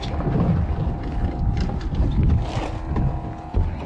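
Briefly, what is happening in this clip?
Small fishing boat at sea.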